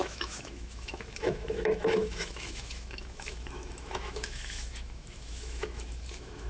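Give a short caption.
Close-miked eating of cookie-studded creme brulee ice cream: biting, wet chewing and crunching mouth sounds with many small clicks.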